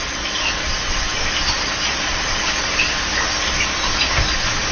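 Steady hiss and low rumble of background room noise on a voice microphone, with a faint click late on.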